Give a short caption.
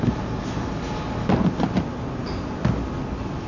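Knocks and clatters of plastic dough proofing boxes being handled and set down, in scattered groups of sharp knocks over a steady background hum.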